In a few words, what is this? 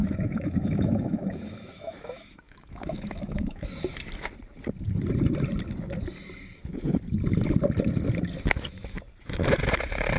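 diver bubbles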